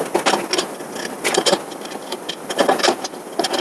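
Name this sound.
metal parts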